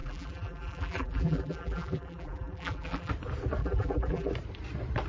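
Paper pages of a handmade mini scrapbook album being turned and pressed flat by hand: light rustling with scattered soft taps and knocks against the table.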